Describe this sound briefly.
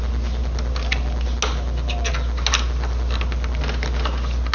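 Irregular small metal clicks and taps of a hand screwdriver turning the screws of a Kwikset deadbolt latch into a door edge, with the latch plate rattling as it is handled, over a steady low hum.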